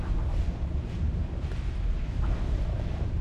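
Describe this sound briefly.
Hurricane-force wind and driving rain blowing as a loud, steady hiss, cut together from several phone clips, with a faint steady whistle in some of them.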